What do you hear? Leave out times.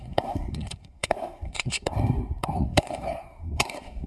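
A string of handgun shots fired in quick succession at steel plates, the hits ringing out with short metallic dings.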